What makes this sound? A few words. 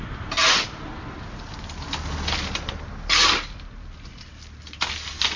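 shovel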